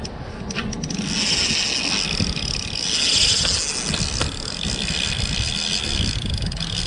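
Spinning fishing reel being worked by hand close by, its gears turning with a ratchety mechanical whirr and small clicks.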